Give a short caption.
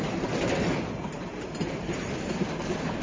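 Freight train wagons rolling past, wheels clacking in repeated sets over the rail joints above a steady rumble.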